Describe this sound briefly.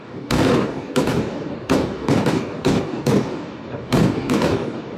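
Fireworks display.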